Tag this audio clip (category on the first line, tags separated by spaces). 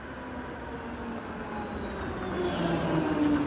Soundscapes > Urban
streetcar tram transport